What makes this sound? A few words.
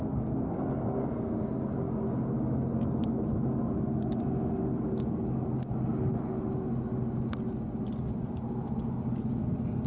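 engine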